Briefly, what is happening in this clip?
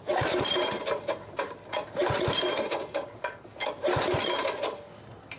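Pressure washer's Briggs & Stratton engine being pull-started.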